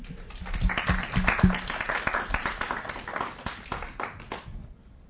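A small audience applauding. The clapping builds about half a second in and dies away near the end.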